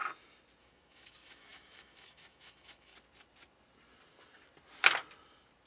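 Brass chips being brushed off the lathe's toolpost: a quick run of light scraping strokes, about six a second for two and a half seconds. A single sharp knock about four and a half seconds in is the loudest sound.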